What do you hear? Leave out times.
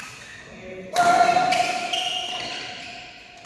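Badminton rally.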